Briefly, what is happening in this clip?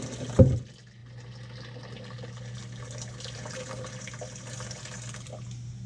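Hot fish stock poured from a stainless steel pot into a colander in the sink, splashing steadily.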